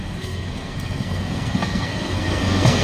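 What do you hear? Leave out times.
Self-propelled rail grinding train approaching and passing close by: a steady low hum with rapid wheel clicks over the rail joints.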